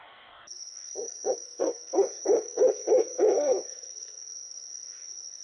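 An owl hooting: a quick run of about nine hoots, growing louder, starting about half a second in and ending near the two-thirds mark. A steady high-pitched whine runs beneath it.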